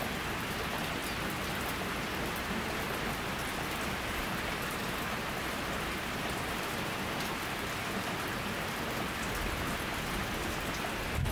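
Steady rain falling on a pond and the trees around it: an even hiss with fine pattering of individual drops. A brief low thump near the end.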